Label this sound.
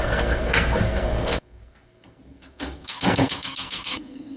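gas stove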